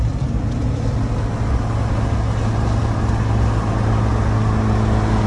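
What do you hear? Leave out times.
Inside the cab of a Duramax diesel pickup cruising on the freeway.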